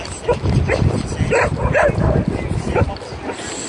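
An animal giving a series of about six short, sharp barks or calls, the two loudest in the middle.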